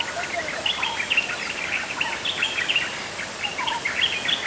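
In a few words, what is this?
bird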